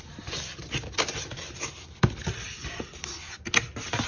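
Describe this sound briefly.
A cardboard box being opened and unpacked by hand: irregular tearing, scraping and clicking of cardboard flaps and tape, with crinkling of plastic and paper packaging.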